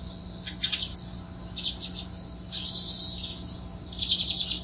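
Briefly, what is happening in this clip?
Small birds chirping in quick repeated phrases over a pulsing high insect buzz.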